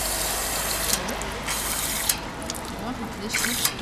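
Water running from a public street drinking-water tap into a plastic bottle, a hiss that breaks off about a second in, comes back briefly and stops a little after two seconds, over a steady traffic rumble.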